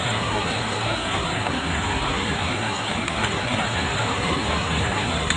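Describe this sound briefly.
Steady, even hiss of background noise with a few faint ticks.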